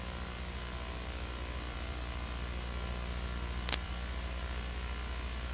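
Steady electrical mains hum with hiss on the recording's sound track, and a single sharp click about three and a half seconds in.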